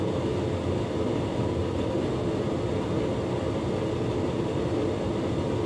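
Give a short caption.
Hotpoint Ultima S-Line tumble dryer running, its drum turning with a steady motor and fan hum.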